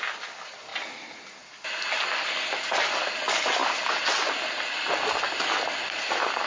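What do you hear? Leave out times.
Footsteps of a person walking along a dirt trail.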